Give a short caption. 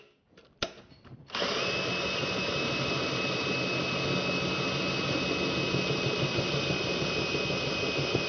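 DeWalt cordless drill with a hole saw cutting a drain hole through a steel motorcycle seat pan.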